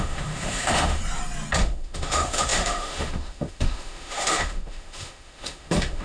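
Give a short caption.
Metal clunks, knocks and scraping as a CO2 gas bottle is laid on and shifted about on a steel welding cart.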